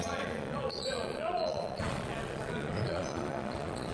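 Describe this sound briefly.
Basketball game sound in an echoing gym: a ball bouncing on the hardwood court among indistinct players' voices.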